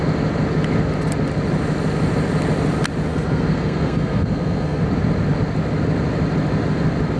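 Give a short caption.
A steady low engine hum, like a vehicle idling, that holds an even pitch.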